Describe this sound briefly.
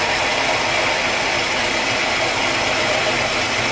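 Sawmill running steadily as its blade saws through a dense acacia wood log.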